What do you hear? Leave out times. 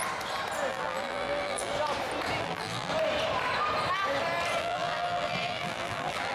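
Basketball bouncing on a hardwood gym floor, with several voices calling out and echoing in a large hall.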